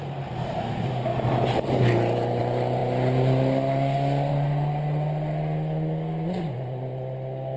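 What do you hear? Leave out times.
Rally car engine revving hard out of sight, its pitch climbing and falling as the driver accelerates and lifts through the stage's bends.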